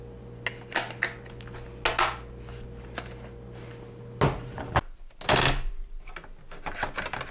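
Plastic clicks, knocks and battery clatter from handling an Onn ONA13AV504 portable cassette recorder: C-size batteries seated in its battery compartment, the battery cover snapped shut and the unit turned over with a couple of louder knocks around four and a half to five and a half seconds in, then small clicks as a cassette is pushed into the tape door.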